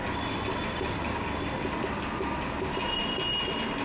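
Marker pen writing on a whiteboard: small taps of the tip against the board and two brief high squeaks of the felt tip, over a steady background hiss and hum.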